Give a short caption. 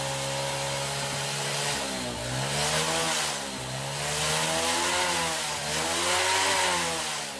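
Honda Supra Fit's single-cylinder four-stroke engine running on the stand with its freshly cleaned carburetor being set.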